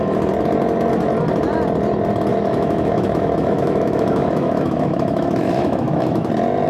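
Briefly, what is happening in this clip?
Several small motorcycle engines running and revving inside a wooden wall-of-death drum as the riders circle its floor. The pitch rises and falls with the revs.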